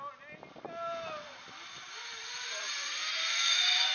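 Zip line trolley running along the steel cable as a rider launches. It makes a whirring hiss that builds steadily louder as it picks up speed.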